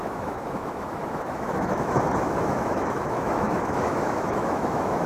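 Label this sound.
wind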